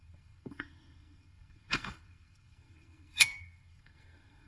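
Metal spoon knocking against a glass jar while scooping a thick mixture: three clinks a little over a second apart, the last loudest with a short ring.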